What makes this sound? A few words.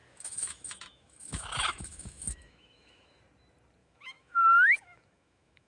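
parrot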